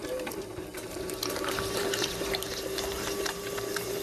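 Electric potter's wheel running, its motor giving a steady whine from the moment it starts, with many small clicks and ticks over it as a ball of clay is centered by hand on the spinning wheel head.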